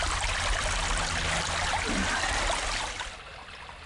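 A steady rushing noise with faint small rustles, dropping much quieter a little over three seconds in.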